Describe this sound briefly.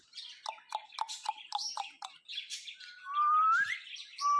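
Rose-ringed (ringneck) parakeets calling: squawks and a quick run of short chirps.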